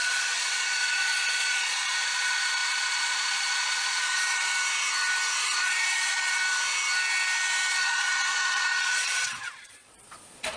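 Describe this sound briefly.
Hand-held hair dryer blowing wet acrylic paint across a pour.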